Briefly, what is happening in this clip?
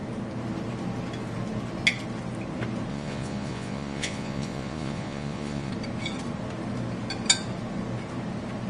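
Chopsticks and a fork clinking against dishes as food is served and eaten: about six sharp clinks spread out.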